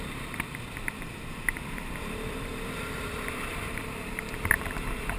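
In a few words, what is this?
vehicle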